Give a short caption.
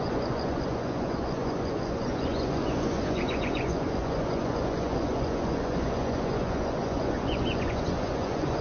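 Wind blowing over an open barley field, a steady rushing, with short bird chirps scattered through it and a thin, steady high-pitched tone.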